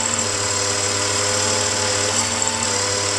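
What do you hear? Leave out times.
WM18 milling machine running, its spindle driving a 14 mm cutter that is recessing a bolt-head counterbore into a metal plate. The motor and spindle give a steady whine over a low hum, with a slight rise and fall as the cutter works.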